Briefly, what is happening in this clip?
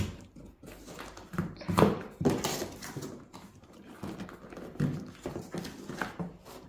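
Vacuum cleaner box and packaging being handled and pulled at: irregular rustles, scrapes and knocks.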